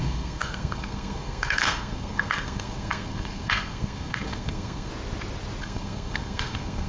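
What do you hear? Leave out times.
Scattered small clicks and taps of plastic as a Microsoft Wireless Mobile Mouse 3500 is handled and a precision screwdriver is set against a screw in its base.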